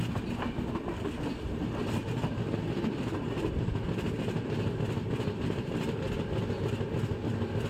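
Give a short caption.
Passenger express train running along the track: a steady, continuous noise of the coach and its wheels on the rails.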